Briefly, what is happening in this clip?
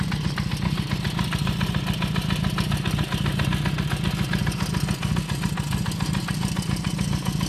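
Honda CB400Four's air-cooled 408 cc inline-four engine idling steadily.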